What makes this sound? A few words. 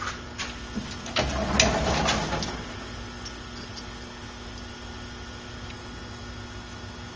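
thread gauge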